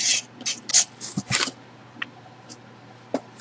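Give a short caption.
Handling noises on a table.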